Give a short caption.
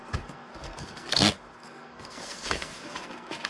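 Cardboard box being handled and opened by hand: irregular rustles, scrapes and light knocks of the card as the outer sleeve comes off and the lid flaps fold back.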